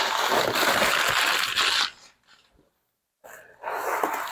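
Crinkled kraft packing paper rustling and crumpling as it is pulled out of a cardboard shipping box, for about two seconds. After a pause, softer rustling of the packing inside the box.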